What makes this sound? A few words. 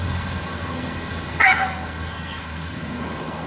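dog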